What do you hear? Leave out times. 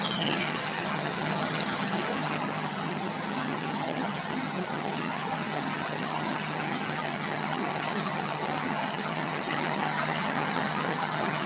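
Steady outdoor background noise.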